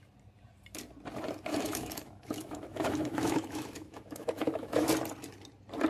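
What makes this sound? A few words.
slate pencils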